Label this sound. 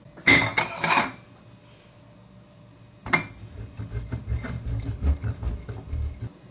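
cheese grater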